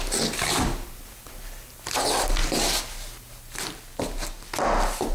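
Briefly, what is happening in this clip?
Foley footsteps scuffing and turning around on a wooden floor.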